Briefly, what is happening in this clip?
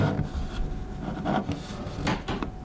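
Hands handling metal rangefinder cameras on a wooden table: soft rubbing and sliding.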